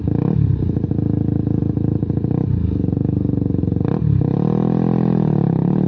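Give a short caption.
Motorcycle engine running on a trail ride.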